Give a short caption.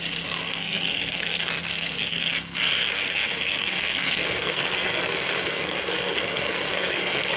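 A fire engine's pump engine runs steadily under load while water jets hiss from fire hose nozzles.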